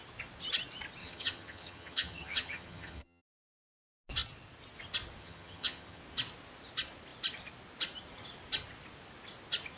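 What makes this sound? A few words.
blackbird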